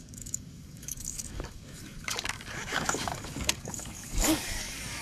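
Fishing tackle handled and cast from a kayak: a buzzbait and its metal blade rattling and clicking, with one louder knock about four seconds in.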